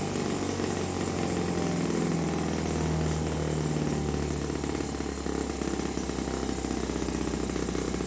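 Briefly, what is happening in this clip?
Saito FA-40a 6.5 cc single-cylinder four-stroke glow engine running under load, driving the aluminium flywheel of an inertia dyno.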